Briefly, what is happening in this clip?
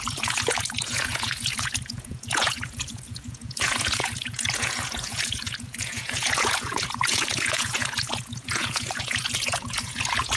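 Hands digging through wet mud and muddy water, with repeated squelches, sloshes and trickles as the mud is scooped and turned over. A steady low hum runs underneath.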